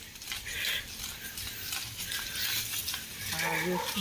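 Mango tree leaves rustling and crackling as a hand moves through the branches. Near the end a low, held humming voice begins.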